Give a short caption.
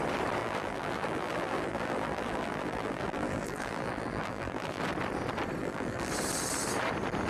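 Heavy wind noise on the microphone of a Bajaj Pulsar 220F ridden at speed, with the motorcycle's single-cylinder engine running underneath.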